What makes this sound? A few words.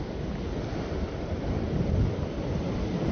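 ocean surf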